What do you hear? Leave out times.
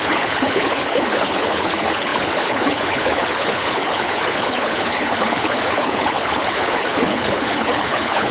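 Shallow stream rushing and gurgling over rocks, a steady even babble.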